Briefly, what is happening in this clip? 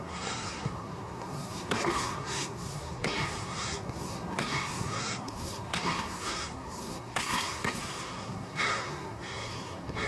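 Axe chopping a log round on a stump chopping block to split firewood.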